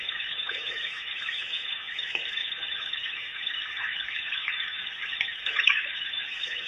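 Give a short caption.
Steady high-pitched hiss of waterhole ambience, with a few faint clicks.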